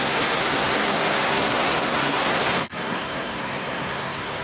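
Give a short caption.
Steady rushing noise, like running or falling water.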